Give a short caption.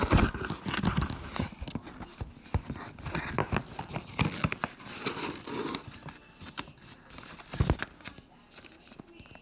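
Cardboard shipping box being torn open along its pull-tab strip.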